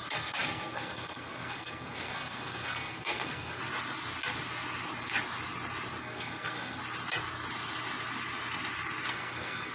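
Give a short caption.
A cooking spatula knocking and scraping against a nonstick frying pan while noodles are tossed: a few sharp taps.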